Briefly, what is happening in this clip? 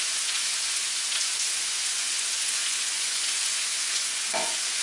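Tomato slices and vegetables frying in a pan with a steady sizzle and fine crackles while a wooden spoon stirs them.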